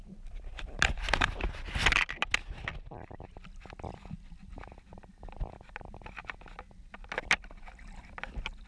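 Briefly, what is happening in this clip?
Muffled underwater water noise picked up through a submerged action camera's housing.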